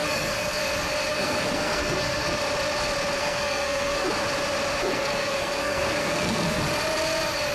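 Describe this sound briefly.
Electric motor and propeller of a small RC plane running hard in flight, heard from a camera on the airframe: a steady whine over a rush of air noise.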